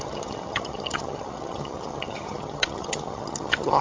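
A person chewing a mouthful of food with the mouth closed, small sharp clicks scattered through it, over a steady low background hiss.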